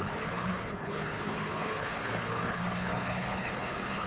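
BMW E92 M3's 4.0-litre V8 pulling hard in third gear, revs climbing until the shift lights come on. It is heard from inside the cabin in a tunnel.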